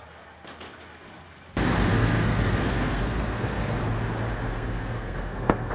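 Race truck diesel engines at full throttle as a pack of racing trucks drives past, a loud dense rumble with a steady low drone that starts abruptly about one and a half seconds in and slowly fades. A single sharp crack sounds near the end. Before the engines there is only faint background noise.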